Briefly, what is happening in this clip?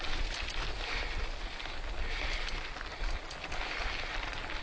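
Mountain bike rolling fast along a dirt trail: wind buffeting the camera microphone under the crackle of tyres on dirt.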